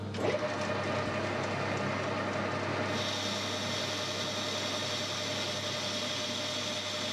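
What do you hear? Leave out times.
Metal lathe boring a counterbore in a mild steel bush.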